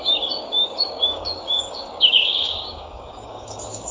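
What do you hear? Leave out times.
Small songbirds singing in bursts of rapid, high chirps and trills over a steady low background hum.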